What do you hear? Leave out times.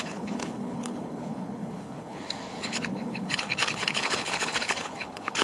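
Knife spine scraping down a ferrocerium fire steel to throw sparks onto a tinder bundle: a few separate scrapes.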